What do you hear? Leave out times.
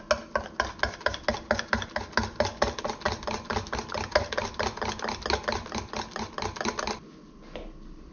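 Wire whisk beating batter in a glass bowl.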